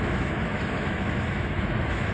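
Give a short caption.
Steady road noise inside a car driving at highway speed: tyre rumble and engine hum through the cabin, with a rush of wind.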